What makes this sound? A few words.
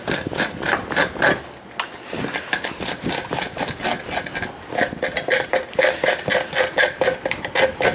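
knife scraping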